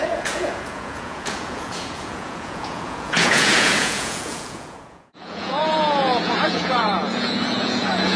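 A loud crash about three seconds in that dies away over a second or so. Then a bulldozer runs with a steady low engine note, over which come repeated high squeals that bend in pitch.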